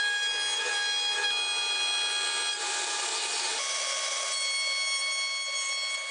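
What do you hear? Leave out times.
Table-mounted wood router running at full speed with a high whine while the bit cuts a board fed along the fence.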